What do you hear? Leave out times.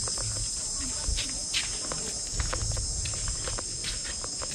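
Steady high-pitched drone of insects.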